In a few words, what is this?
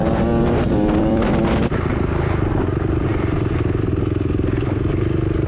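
dirt bike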